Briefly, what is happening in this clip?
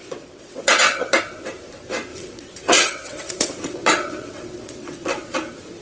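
Steel tyre levers clinking and scraping against a motorcycle's chrome wheel rim as a new front tyre is levered onto it by hand: an irregular string of sharp metallic clinks, each with a short ring.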